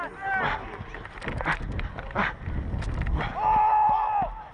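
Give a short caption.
Football players shouting and whooping, several voices at once, heard through a helmet-mounted camera. Heavy rumbling wind and movement noise on the microphone runs under the shouts.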